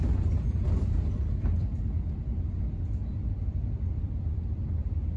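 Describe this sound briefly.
Diesel engine and running gear of single-deck bus 66770 (YJ05 VVO) running steadily, heard from inside the passenger saloon as a deep, even rumble.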